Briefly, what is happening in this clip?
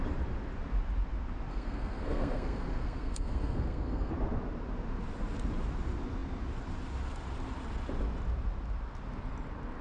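Wind buffeting the camera microphone.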